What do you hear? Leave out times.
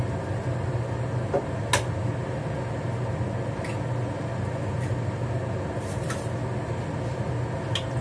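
Steady fan hum with scattered single clinks and knocks of utensils on cookware.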